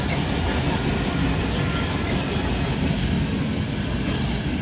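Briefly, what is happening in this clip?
Electric-locomotive-hauled passenger train passing without stopping.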